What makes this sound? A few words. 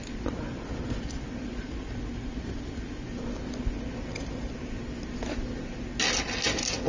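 LEGO bricks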